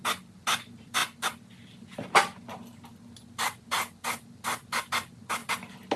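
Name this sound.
airbrush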